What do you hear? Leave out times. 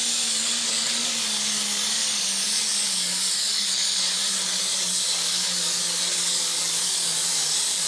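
International 1066 Limited Pro pulling tractor's engine at full throttle, loud and steady, under load as it drags the weight sled down the track.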